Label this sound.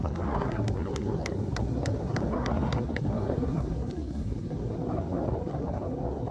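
knife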